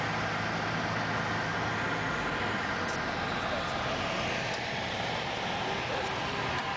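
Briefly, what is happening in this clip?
Steady engine and propeller drone of a light piston-engined aircraft, heard inside the cabin.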